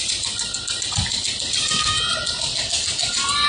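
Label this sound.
insect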